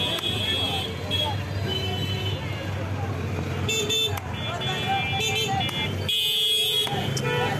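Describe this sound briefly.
Street-market noise of voices, running vehicle engines and short horn toots, with a few sharp knocks of a cleaver striking a wooden chopping stump as fish are cut.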